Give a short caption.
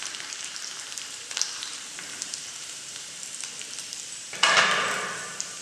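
Garlic sizzling and crackling in hot ghee in a small steel tempering pan, the tadka stage of the dish.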